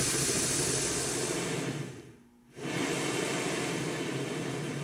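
Remote-canister gas camping stove burner lit and burning with a steady hiss. About two seconds in the burner noise drops away almost completely for under a second, then comes back. It grows quieter near the end as the valve is turned down toward low heat.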